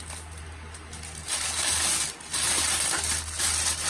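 Plastic packaging bag crinkling and rustling as it is handled and opened, in several bursts starting about one and a half seconds in.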